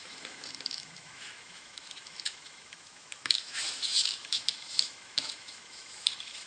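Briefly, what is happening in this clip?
Small side cutters snipping thin stranded hookup wire into short lengths: a handful of sharp snips and clicks, with light rustling of the wire being handled.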